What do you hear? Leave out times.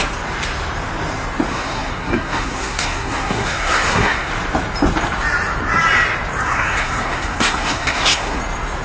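A puppy whining in short calls.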